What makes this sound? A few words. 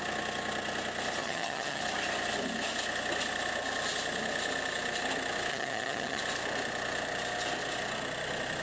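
tractor engine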